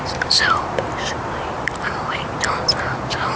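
A person whispering, breathy and without voiced tone, over a steady background hiss, with a few faint clicks.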